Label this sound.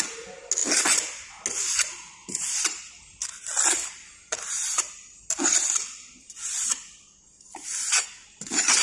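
moulding tool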